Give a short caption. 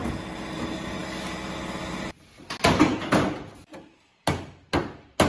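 Rusty steel car body parts being pulled off and handled: a run of sharp metal clanks, knocks and scrapes.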